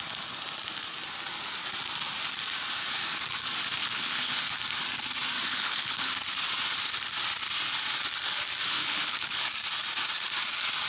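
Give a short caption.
KATO N-gauge ED79 electric locomotive and its ten blue express coaches running on curved TOMIX superelevated track: a steady hiss of small wheels rolling on the rails, flecked with fine rapid ticking.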